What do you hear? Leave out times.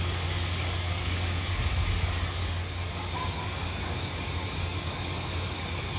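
Steady low hum with a faint hiss, the electric blower fan of an inflatable Santa yard decoration running continuously to keep it inflated.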